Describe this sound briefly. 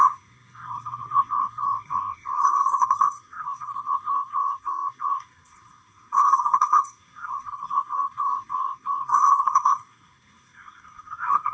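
Local zebra doves (perkutut) cooing. Phrases of rapid, stuttering coos follow one another with short pauses, like birds answering each other.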